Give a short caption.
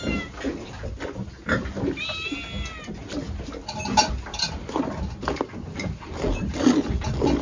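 Milk squirting from a cow's teats into a metal pail in rhythmic spurts as the cow is milked by hand.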